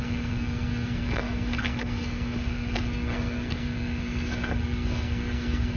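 Steady electrical hum over a low rumble, with a few faint scattered clicks.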